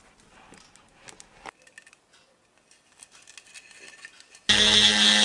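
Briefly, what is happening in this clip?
A high-speed rotary tool with a ball burr grinding into soft, rotten wood.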